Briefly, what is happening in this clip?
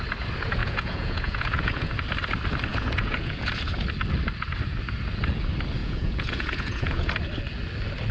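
Mountain bike descending a dirt and loose-stone trail at speed: tyres rolling over the ground, the bike rattling and knocking over bumps, with wind buffeting the microphone.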